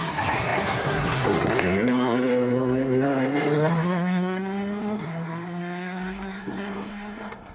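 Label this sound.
rally car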